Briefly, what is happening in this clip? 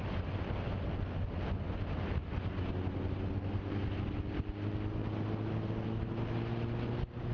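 Motorcycle engine running at road speed, with a steady rush of wind over the microphone.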